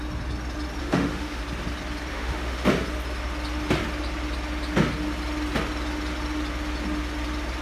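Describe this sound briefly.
Cartons being loaded into a delivery truck's cargo box, giving scattered knocks and thumps, about nine in all.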